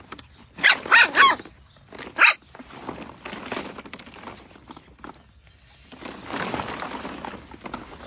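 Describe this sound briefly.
Nine-week-old Bolonka puppies barking and yapping at play, short high yaps coming in quick runs of two or three, with quieter gaps between.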